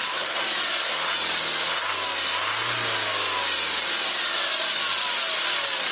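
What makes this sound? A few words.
diesel engine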